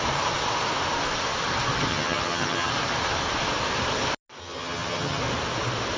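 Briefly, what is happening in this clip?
Steady, even rushing background noise with no distinct events.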